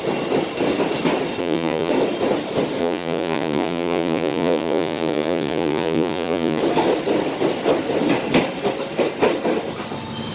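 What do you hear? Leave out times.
Passenger train coaches rolling past close by, wheels clattering over the rails in a fast rhythm.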